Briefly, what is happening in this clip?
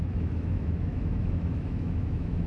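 Car interior noise at highway speed: a steady low rumble of engine and tyres on the road.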